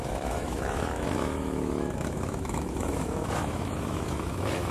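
Several motorcycle engines running together with a deep, steady rumble. One engine revs up and back down in the first couple of seconds.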